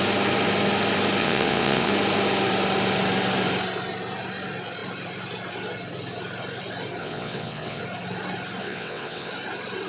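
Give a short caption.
Kymco Super 8 scooter engine, with a few clicks.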